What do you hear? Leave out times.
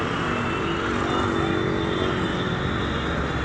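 Dense road traffic: a steady rumble of engines and tyres.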